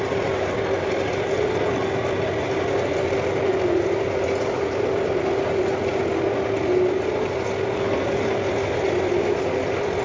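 A steady, continuous machine-like hum with a slightly wavering drone and a faint high whine over it, unbroken throughout.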